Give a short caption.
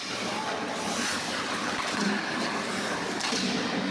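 Ice hockey play in a rink: skate blades scraping and carving the ice, with a sharp clack of stick on puck or boards now and then.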